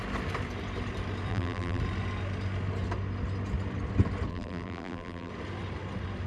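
Steady low engine hum that slowly fades, with a single sharp knock about four seconds in.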